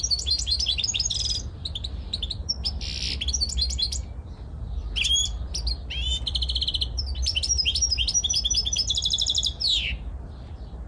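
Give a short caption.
Caged wild-caught European goldfinch singing.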